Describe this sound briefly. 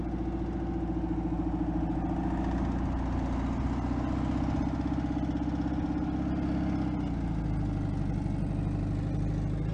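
An engine running steadily.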